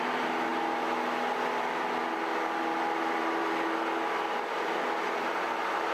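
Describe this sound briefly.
Single-engine light airplane's piston engine running steadily at takeoff power during the takeoff roll, heard from inside the cockpit as an even drone with a few steady tones.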